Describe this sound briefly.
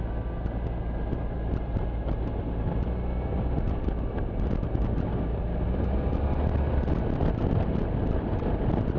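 Suzuki Burgman 650 maxi-scooter's parallel-twin engine running under way, with wind rushing over the microphone.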